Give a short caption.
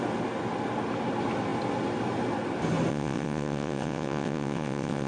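Steady hum of a car's idling engine and air-conditioning fan, heard from inside the cabin.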